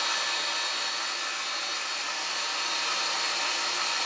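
Jet pump on a sand-point well running steadily while it builds water pressure toward the pressure switch's 40 PSI cutoff.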